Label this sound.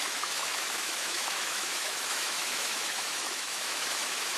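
stream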